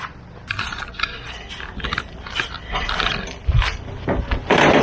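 Metal-framed wooden hand cart being pulled out and wheeled along, its frame and wheels rattling and clanking in irregular knocks, with a louder clatter near the end.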